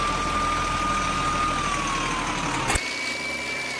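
Heavy truck engine sound running steadily, a low hum with a thin high whine over it, laid over footage of an unpowered toy crane truck. About three seconds in it cuts off abruptly to a quieter engine sound with a higher whine, and a short loud burst of noise comes near the end.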